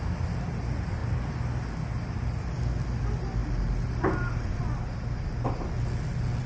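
Rewired microwave oven transformer humming steadily under high-voltage load while the current burns a Lichtenberg figure through wet plywood, with a faint steady hiss from the burning wood. Two short high chirps sound about four and five and a half seconds in.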